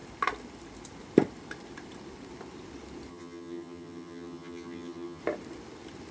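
Gunge being poured over a man's head from a bottle, splatting and dripping into an inflatable paddling pool below. A few short sharp splats stand out, the loudest about a second in.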